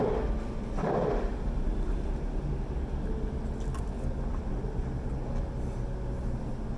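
Steady low rumble of restaurant room noise, with two short, loud puffs of noise about a second apart at the start and a few faint light clicks later.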